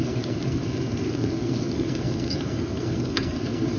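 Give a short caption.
Tomato and onion sauce sizzling in oil in a non-stick frying pan, stirred now and then with a wooden spatula, with a few light clicks of the spatula against the pan.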